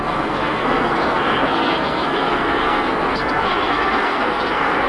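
A large flock of lesser flamingos taking off together in alarm from a shallow lake: a dense, steady rush of many wingbeats and feet splashing across the water. It builds up over the first second.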